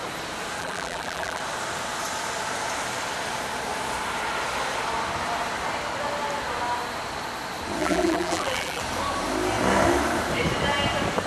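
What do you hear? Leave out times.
City street ambience: a steady hum of traffic.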